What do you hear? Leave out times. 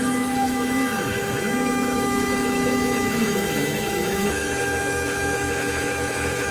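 OpenBuilds OX CNC router wet-milling carbon fiber plate: the spindle and end mill whine steadily as they cut under a water coolant spray. A lower motor hum changes pitch as the machine moves, dipping and rising again several times.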